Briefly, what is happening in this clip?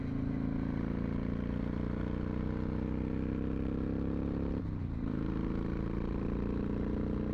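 Cruiser motorcycle engine pulling hard under acceleration onto a highway, its note climbing in pitch.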